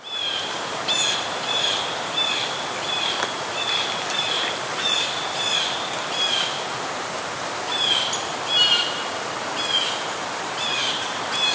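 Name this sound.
bird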